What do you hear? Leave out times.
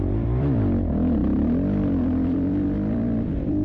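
Motocross dirt bike engine, revving hard and falling back over and over as the bike accelerates and slows around the track.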